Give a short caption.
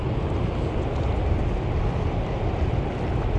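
Steady rush of water pouring through a dam's open floodgates and churning the tailwater below, with wind buffeting the microphone.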